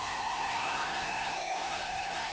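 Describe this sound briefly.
A group of men shouting and cheering together, very loud, with long drawn-out yells held over one another.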